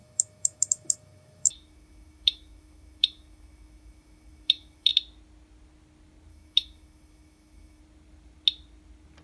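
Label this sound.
Geiger counter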